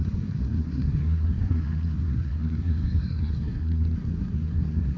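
A steady low rumble with no speech over it.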